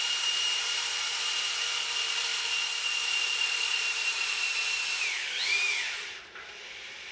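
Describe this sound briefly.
Power drill driving the screw of a motorcycle lift stand, raising the motorcycle.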